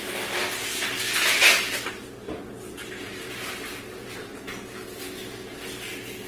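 Rustling and handling noise from cross-stitch supplies (plastic bags and paper) on a table, loudest just before one and a half seconds in, then a quiet room with a low steady hum.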